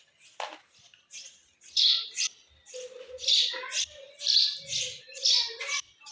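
A bird calling close by: a run of short, harsh chirps that starts about two seconds in and repeats roughly once or twice a second.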